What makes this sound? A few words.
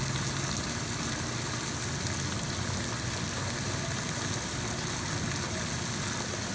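engine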